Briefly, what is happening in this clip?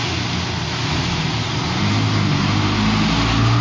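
A motor vehicle engine running close by, getting louder.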